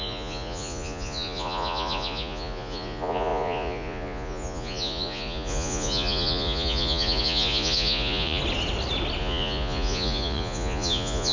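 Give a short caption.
Many songbirds singing at once in a forest: a dense, unbroken chorus of high chirps and trills.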